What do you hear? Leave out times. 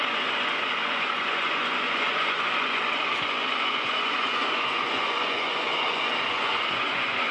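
Metal lathe running at a slow spindle speed with its gear train and power feed engaged, whirring and clattering steadily while the tool takes a threading pass along a left-hand square-thread feed screw.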